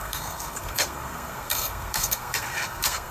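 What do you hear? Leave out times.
Spoon and fork clicking and scraping against a plate as rice is scooped up. About seven short, sharp clicks come at uneven intervals.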